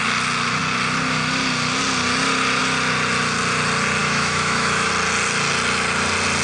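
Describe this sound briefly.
Mud-bog truck engine running hard at high revs with a loud, rough, rattling note as the truck ploughs through the mud pit.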